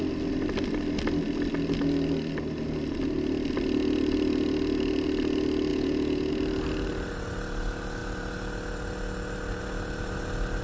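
Motorcycle under way, its engine running at a steady cruise over road and wind noise, with scattered ticks from a gravel surface. About seven seconds in, the engine note fades back and a steadier rushing takes over.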